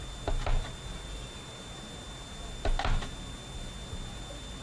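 Computer mouse clicking: two quick clicks just under half a second in, two more about two and a half seconds in, and a single click near the end. A faint steady high-pitched whine runs behind them.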